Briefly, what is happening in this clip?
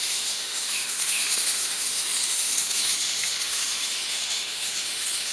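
Steady hiss of outdoor ambience among blossoming pomelo trees.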